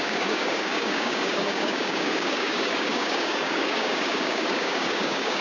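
Shallow rocky stream rushing over stones close to the microphone: a loud, steady rush of water.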